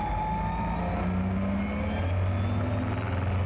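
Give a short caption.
1962 Austin-Healey 3000 MKII's 3-litre straight-six, breathing through triple Weber 45 carburettors, heard from inside the cockpit as the car is driven hard.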